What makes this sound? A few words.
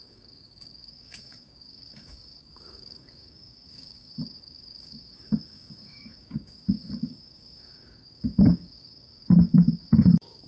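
cassava roots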